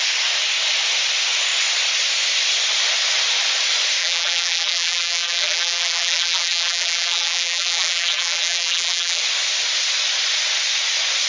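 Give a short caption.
A rapid series of about twenty short spray-paint bursts hissing onto a hanging metal part.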